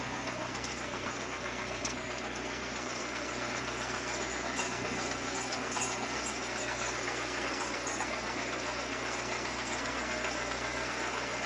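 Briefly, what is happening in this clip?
Diesel engine of a Hino FB truck running steadily while driving, heard from inside the cab.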